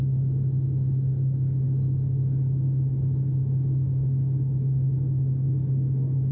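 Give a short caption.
Turboprop airliner's engine and six-blade propeller droning steadily in flight, heard from inside the cabin: a loud, even low hum over a rumble.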